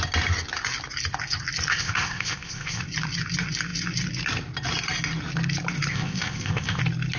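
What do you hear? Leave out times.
Metal spoon stirring a thick yogurt and spice marinade in a glass bowl: a wet churning with irregular clicks and scrapes of the spoon against the glass.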